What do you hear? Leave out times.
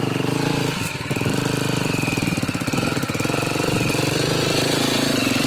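Enduro dirt bike engine revving unevenly under throttle as it climbs a steep rocky slope.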